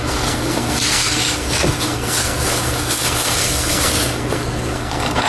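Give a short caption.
Soft table noises of a fast-food meal: scattered rustles of paper napkins and wrappers, sipping through a straw and chewing, with a few small clicks and a faint steady hum under them.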